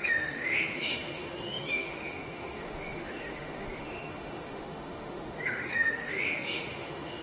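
A songbird singing the same short phrase twice, about six seconds apart: a quick run of whistled, gliding notes followed by a few fainter trailing notes. A steady low background noise runs underneath.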